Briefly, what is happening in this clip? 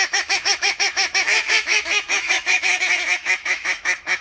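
Waterfowl calling.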